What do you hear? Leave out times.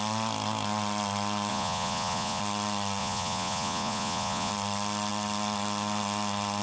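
Gas chainsaw running steadily at speed while logs are cut.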